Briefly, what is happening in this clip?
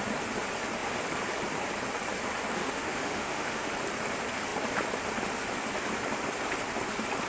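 Small waterfall splashing steadily into a shallow pool, a constant rush of running water with no breaks or changes.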